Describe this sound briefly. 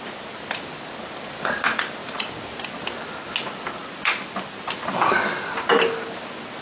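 Gudgeon-pin circlip being worked out of a motorcycle piston with a small tool: irregular sharp metal clicks and small scrapes.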